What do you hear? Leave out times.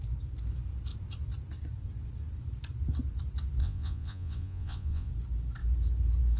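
A fine-tooth plastic comb scraping the scalp between locs to lift dry dandruff flakes.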